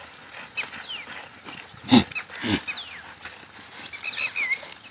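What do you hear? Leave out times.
A herd of goats and sheep grazing: scattered soft tearing of grass and hoof steps.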